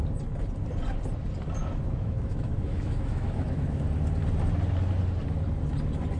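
A vehicle's engine and road noise heard while driving: a steady low hum with no breaks.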